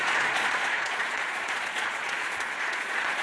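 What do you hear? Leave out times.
Audience applauding in a lecture hall: many hands clapping in a dense, steady round.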